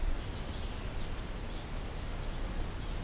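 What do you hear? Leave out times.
Small songbirds chirping.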